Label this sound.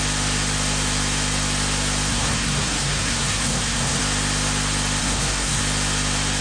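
background hiss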